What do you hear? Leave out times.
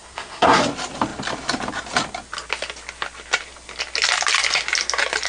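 Clear plastic toy packaging crinkling and crackling as it is handled and pulled apart, in irregular bursts with sharp clicks and a few short pauses.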